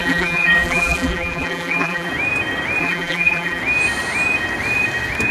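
Level crossing alarm sounding: a two-tone yodel that steps up in pitch and repeats about twice a second, over a steady hiss.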